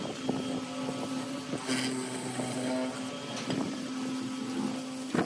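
MK361A hollow-chisel mortising machine running with a steady hum, its square chisel and auger plunging into a pine board and lifting out, with a few sharp knocks and a louder clatter near the end.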